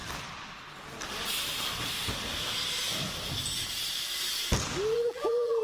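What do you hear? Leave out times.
BMX bike tyres rolling over wooden skatepark ramps with a steady hiss.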